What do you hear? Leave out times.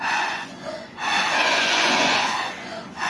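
Breath blown hard through a drinking straw to inflate a bubble of fluffy slime.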